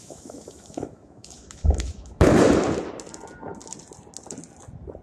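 Fireworks and firecrackers going off: scattered pops, then a heavy bang about two and a half seconds in that rings on for about half a second, followed by lighter crackling.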